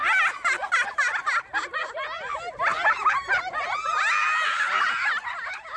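Several women laughing and shrieking together, their voices overlapping. About three and a half seconds in, a long, high-pitched squeal is held for over a second.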